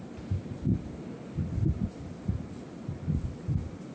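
Whiteboard being wiped with a board eraser, each stroke knocking the board with a dull low thud, about ten irregular thuds in all.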